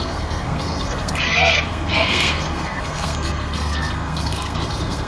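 Wild birds calling at the waterside: a stream of short, high, arching chirps throughout, with two harsh, rasping calls about one and one and a half seconds in. A low steady hum runs underneath.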